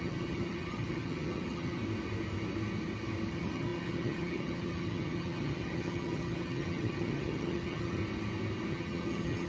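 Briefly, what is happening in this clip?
Steady hum and air hiss of NICU equipment around an infant incubator, such as the incubator's fan and the CPAP air supply, with a constant low tone running under it and no change.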